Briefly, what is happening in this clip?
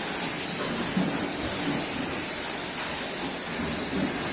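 Bottling-line machinery running: slat-chain bottle conveyors and a labeling machine make a steady mechanical din with faint scattered clicks and a constant high-pitched hiss.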